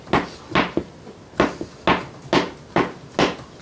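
Fork jabbing into bread dough in metal loaf pans to let trapped air escape, a sharp tap with each poke, about two a second, the last the loudest.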